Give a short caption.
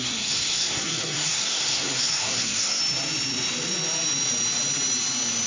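JetCat P-400 model jet turbine spooling up.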